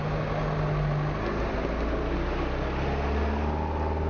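Engines of a UAZ-469 and a GAZ-66 off-road truck running, a steady drone whose pitch drops about one and a half seconds in and grows deeper and stronger about three and a half seconds in.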